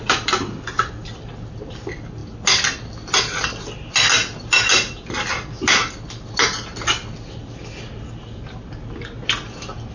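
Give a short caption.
Cutlery clinking against plates as two people eat at a table: irregular clusters of sharp clicks with short quiet gaps between them.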